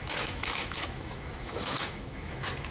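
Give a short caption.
Spatula scraping a mixing bowl as a soft whipped filling is poured into a baking tin, with baking paper crinkling as it is straightened.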